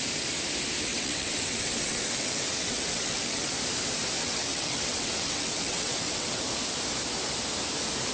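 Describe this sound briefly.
Steady, loud rush of water from a large waterfall, an even noise with no breaks.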